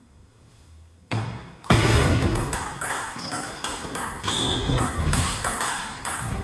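Table tennis rally: the celluloid ball is struck by bats and bounces on the table in quick succession, with the hits ringing in a large hall. It is quiet for the first second or so before the serve, then fast strokes continue to the end.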